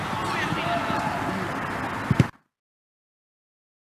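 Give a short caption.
Sideline sound of a youth football match: distant shouts of players and spectators over a steady outdoor background, with two sharp knocks just before the sound cuts out.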